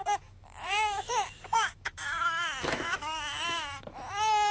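Infant crying in three wailing stretches, the last one held longest. The baby is refusing to feed.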